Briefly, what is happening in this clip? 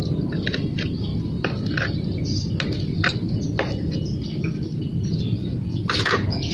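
Soft rustling and crumbling of potting soil as a clump of water spinach roots is shaken loose and scraped with a small fork.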